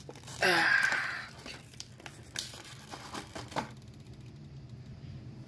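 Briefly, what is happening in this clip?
Clear plastic blister packaging crinkling and crackling as fingers work a small plastic pumpkin accessory out of its tray.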